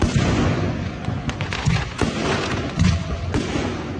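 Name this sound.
fireworks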